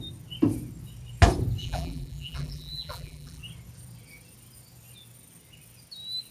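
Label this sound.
footsteps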